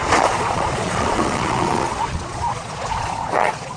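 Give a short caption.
Wind rumbling on the microphone over faint water splashing as two African elephants wrestle in a waterhole.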